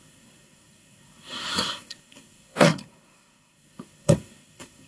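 Small hammer tapping a steel detent ball into its hole in a folding knife's steel plate, which rests on a wooden table: one sharp strike about three seconds in, then a few lighter taps near the end. The ball does not go into place.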